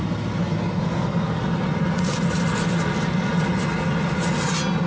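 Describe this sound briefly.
Blackstone pizza oven running with a steady hum.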